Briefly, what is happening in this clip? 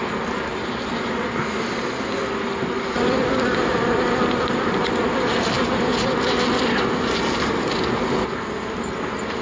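Honeybee colony buzzing steadily: the dense hum of many bees on the combs of an opened hive.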